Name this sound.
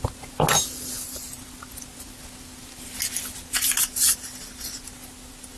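paper rustling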